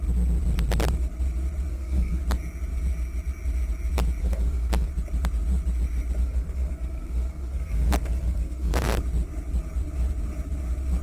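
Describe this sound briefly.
Wind buffeting the microphone of a camera riding on a racing bicycle at speed, a steady deep rumble with road and tyre noise. Occasional sharp clicks and knocks from the bike or the camera mount jolting over bumps.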